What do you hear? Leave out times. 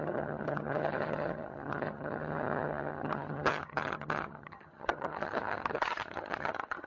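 A car's in-cabin noise picked up by a dash cam on a snow-covered road: steady rumbling road and tyre noise.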